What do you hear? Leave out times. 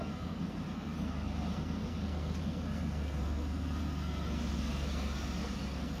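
JCB 3DX backhoe loader's diesel engine running steadily under load while the backhoe digs soil.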